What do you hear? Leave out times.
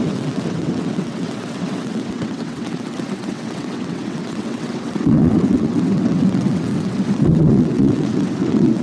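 Heavy rain falling steadily through a thunderstorm, with thunder rolling in.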